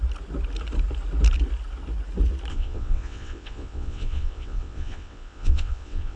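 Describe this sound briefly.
A kayak being paddled through choppy sea.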